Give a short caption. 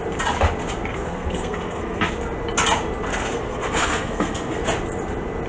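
A few faint, scattered knocks and clicks from someone moving about the kitchen out of sight, over a steady low hum.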